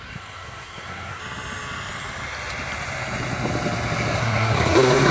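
Arctic Cat F7 Firecat snowmobile, with its two-stroke twin engine, running toward the listener. It grows steadily louder as it approaches, and its engine tone is loudest as it passes close by near the end.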